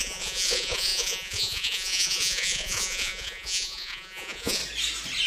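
A flock of budgerigars chattering and chirping at once, many overlapping calls with no let-up.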